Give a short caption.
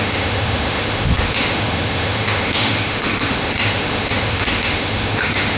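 Metal clicks of an open-end spanner on the nut of a steel hold-down clamp as it is tightened.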